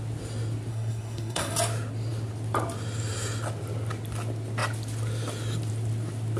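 Food being eaten by hand from a plastic plate: fingers squishing and mixing rice with catfish curry, with a few sharp clinks of a steel spoon against the plate, the loudest about one and a half seconds in. A steady low hum runs underneath.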